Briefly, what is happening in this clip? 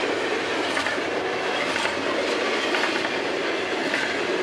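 Double-stack intermodal freight cars rolling past: a steady rumble of steel wheels on rail with a repeating clickety-clack as the wheels cross rail joints.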